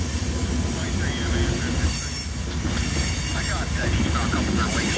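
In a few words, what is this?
freight train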